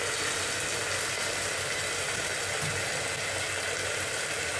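Pieces of sea bass in a thick onion-tomato masala frying gently in a covered pan on low heat: a steady, even sizzle.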